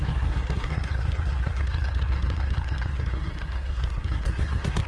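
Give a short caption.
Ursus C-330 tractor's two-cylinder diesel engine running steadily while working in the field.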